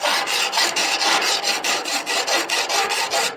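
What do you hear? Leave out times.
Hand file rasping along the edge of a steel knife blank in repeated strokes.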